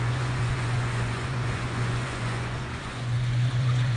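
Shanty boat's engine running steadily under way, a constant low hum, with the wake water rushing and churning past the stern.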